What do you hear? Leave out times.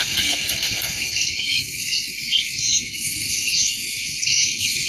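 Insects chirring steadily in a high, shrill band, with leaves and branches rustling and a few light clicks as someone reaches into a shikuwasa tree with pruning shears.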